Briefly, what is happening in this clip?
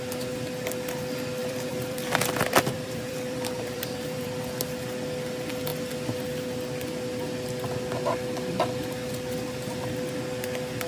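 Photocards being handled and slid into plastic binder sleeves: soft rustles and light plastic clicks.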